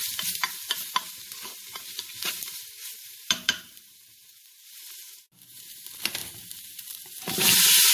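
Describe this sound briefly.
Onion, tomato and spice masala sizzling in hot oil in a pressure cooker pot, stirred with a plastic spatula that scrapes the pot again and again.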